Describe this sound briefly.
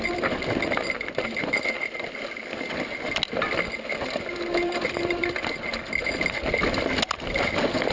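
Mountain bike rattling down a rocky dirt trail, its tyres crunching over loose stones, with repeated sharp knocks as the wheels strike rocks.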